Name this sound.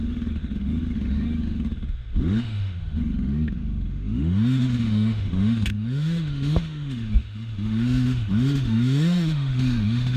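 motorcycle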